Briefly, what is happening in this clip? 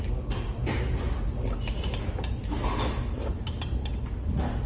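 Metal spoon clicking and clinking against a ceramic bowl, mixed with slurping and chewing of seafood soft tofu stew. A steady low hum runs underneath.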